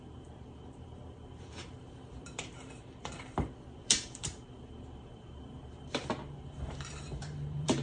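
A spoon clinking and tapping against a glass mixing bowl and a metal cookie sheet as biscuit dough is scooped out and dropped by spoonfuls, in a handful of sharp, scattered clicks. A low steady hum comes in about six seconds in.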